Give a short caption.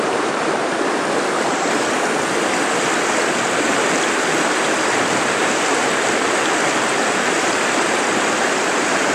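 Shallow mountain river running over rocks and riffles: a steady, even rush of flowing water.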